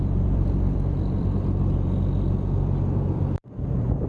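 Fishing boat's engine running steadily under way, with water rushing past the hull. It drops out for a split second about three and a half seconds in, then the engine and the wash of the wake carry on, with some wind on the microphone.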